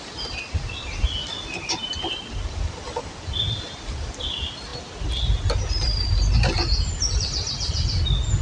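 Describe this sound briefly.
Woodland songbirds chirping.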